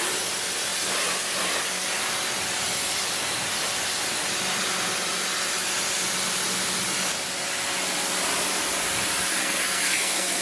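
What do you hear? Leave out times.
Pressure washer running: the pump motor hums steadily under the hiss of the high-pressure water jet spraying across the car's bodywork and front wheel.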